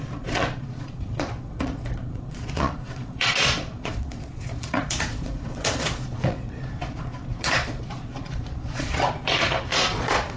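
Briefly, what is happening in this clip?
Wrapping being cut and pulled off a metal Upper Deck Premier hockey card tin, with scattered sharp clicks and crackles of plastic and tin as the box is opened.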